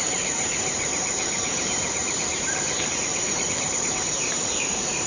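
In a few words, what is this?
insects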